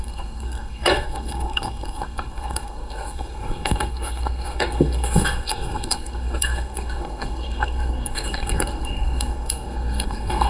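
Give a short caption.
Close-miked chewing and crunching of stir-fried green chillies with rice, with short clicks of chopsticks against a porcelain bowl.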